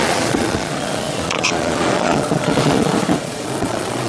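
Rustling, crackling handling noise from a kneeling hunter shifting on dry leaf litter and bringing his scoped rifle down from his shoulder, with two sharp clicks, one about one and a half seconds in and one near the end.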